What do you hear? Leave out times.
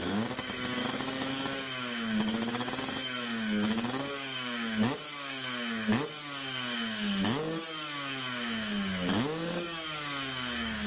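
Yamaha RX-King's 135 cc two-stroke single-cylinder engine being revved over and over through a silenced exhaust.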